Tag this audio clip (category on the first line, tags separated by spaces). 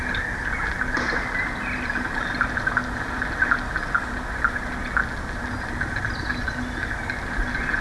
Soundscapes > Nature
alice-holt-forest artistic-intervention data-to-sound Dendrophone field-recording modified-soundscape natural-soundscape nature phenological-recording raspberry-pi sound-installation soundscape weather-data